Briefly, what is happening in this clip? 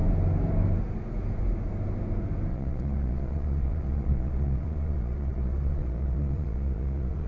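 In-cabin sound of a VW Golf VII GTI Performance's 2.0-litre turbocharged four-cylinder.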